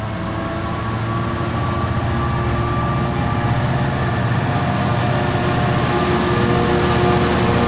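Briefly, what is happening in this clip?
Class 66 diesel freight locomotive's two-stroke V12 engine under power, its note slowly rising and growing louder as it pulls a container train past.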